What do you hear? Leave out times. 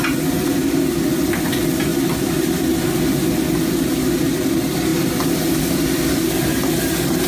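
Porridge frying in a carbon-steel wok over a gas wok burner, stirred and scraped with a metal ladle.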